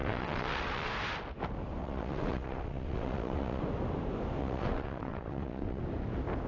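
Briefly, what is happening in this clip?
Freefall wind rushing over a helmet camera's microphone, a loud steady rush that eases briefly a couple of times as the skydiver's body position shifts.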